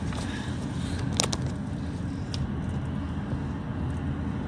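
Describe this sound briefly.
Steady road and engine rumble heard inside a moving car.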